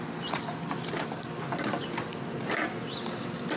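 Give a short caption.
Scattered light clicks and knocks of a hand handling a GY6 scooter carburetor and its metal fittings.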